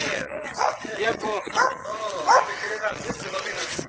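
Small dog barking and yipping repeatedly, short rising-and-falling yelps about twice a second.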